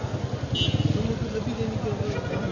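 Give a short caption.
Busy street traffic: a vehicle engine running low and steady under crowd voices.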